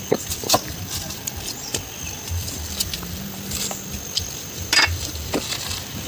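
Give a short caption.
A cleaver knocking against a wooden chopping board in several sharp, scattered taps as shallots are peeled and cut.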